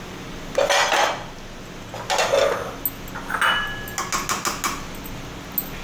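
A spoon stirring a watery pea-and-paneer curry in a kadai, scraping and knocking against the pan in several bursts, with a run of quick taps in the second half.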